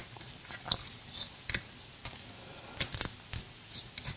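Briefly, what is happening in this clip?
PLA support material on a 3D print snapping and crackling as it is broken and peeled off by hand.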